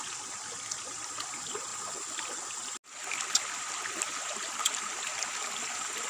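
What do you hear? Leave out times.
Steady rush of running water with scattered sharp clicks and crunches as a fruit is peeled and bitten into.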